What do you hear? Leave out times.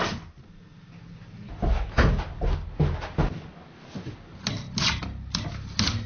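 Plastic pipe being forced into a hole broken through a masonry wall: irregular knocks, bumps and scraping as it catches and shifts in the opening.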